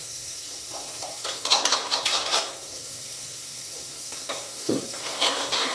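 Metal clinks and knocks as a turbocharger center cartridge is fitted and clamped into a high-speed balancer's fixture, in two bursts about three seconds apart, over a steady hiss.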